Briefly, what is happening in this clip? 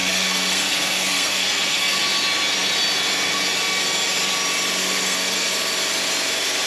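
Wood-Mizer LT70 Super Wide portable bandsaw mill running steadily on its onboard engine, with a constant hiss over the hum.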